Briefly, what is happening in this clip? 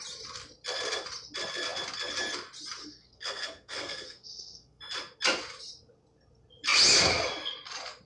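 HPI RS4 rally RC car's electric motor and gears whining in short bursts as the throttle is pulsed, with the tyres scrubbing on a tiled floor.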